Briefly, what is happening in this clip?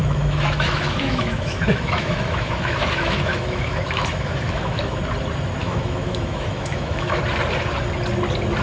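Swimming-pool water splashing and lapping as people move and paddle through it, a steady wash of water with small splashes now and then.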